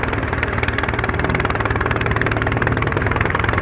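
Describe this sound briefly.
Laser 160 inline twin four-stroke glow engine of a large RC P-51 Mustang model running steadily.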